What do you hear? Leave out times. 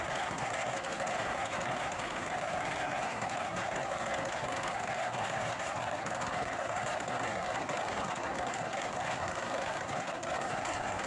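Rice huller with a bran sieve running steadily under load, a loud constant machine noise as milled bran pours from its chute.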